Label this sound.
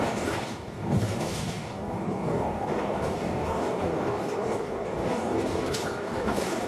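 tram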